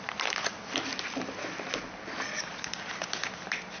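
Plastic packaging (antistatic bags and bubble wrap) crinkling and rustling as it is handled, with irregular sharp crackles.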